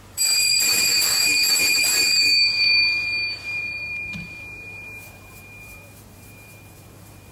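Altar bells shaken at the consecration of the Host, starting under half a second in and ringing loudly for about two seconds, then left to ring out and fade over several seconds.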